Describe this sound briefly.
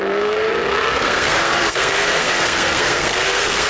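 Supercharged V8 of a 2015 Jaguar F-Type R Coupe heard at its exhaust tips under hard acceleration.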